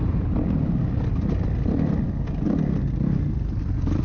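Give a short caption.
Dirt bike engine running hard at speed, heard from on the bike, its note rising and falling with the throttle.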